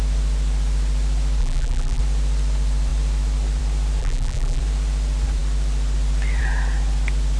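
Steady low hum with a faint hiss, the constant background noise of the voice recording, unchanged throughout. A faint short sound comes about six and a half seconds in.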